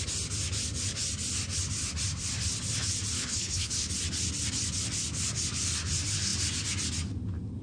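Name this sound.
sandpaper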